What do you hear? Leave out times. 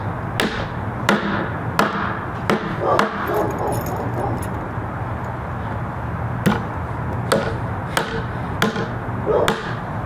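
Martinez M1 titanium framing hammer with a 15-ounce steel head driving nails into a weathered wooden beam.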